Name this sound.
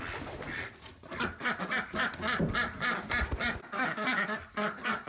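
duck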